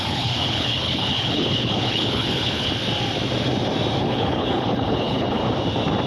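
Steady, loud roar of a convoy of motorcycles heard from a moving vehicle, with a steady high whine running through it.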